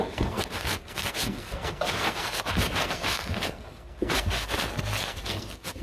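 Close, irregular rustling, crunching and knocking from people moving about, with one sharper knock a little past halfway.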